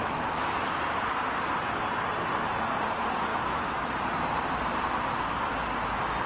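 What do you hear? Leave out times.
Steady, loud, even roar of road traffic passing close by, mixed with jet engine noise from aircraft at the airport.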